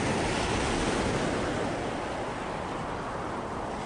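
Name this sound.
ocean waves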